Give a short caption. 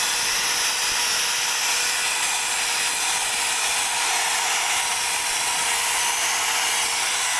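Handheld electric drill spinning a sanding pad against a carved wooden door: a steady motor whine over the hiss of the abrasive on the wood, its pitch wavering slightly now and then as the pad bears on the surface.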